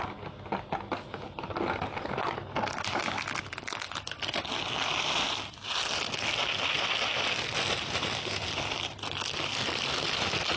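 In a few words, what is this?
plastic packaging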